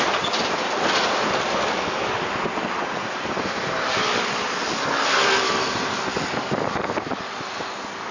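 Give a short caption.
Road traffic on a busy street.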